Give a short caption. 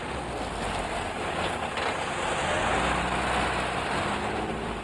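A car engine running with road and tyre noise as cars drive along a street.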